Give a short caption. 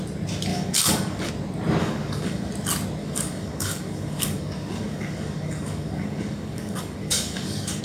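A person eating by hand and chewing crisp food, with scattered sharp clicks and crackles.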